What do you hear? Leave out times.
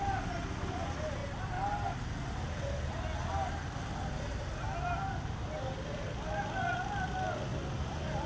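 Voices of a walking group of pilgrims calling out over a steady street rumble of traffic.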